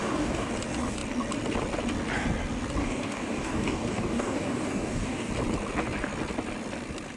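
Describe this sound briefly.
Giant Trance E+3 electric mountain bike riding a trail: steady tyre noise with wind rumbling on the microphone, and a few sharp clicks and rattles from the bike.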